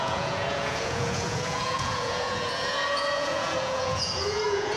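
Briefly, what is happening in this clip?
Basketball game sounds in an echoing gym: a basketball dribbled on the wooden floor amid a crowd's shouting voices, with a few brief quieter dips.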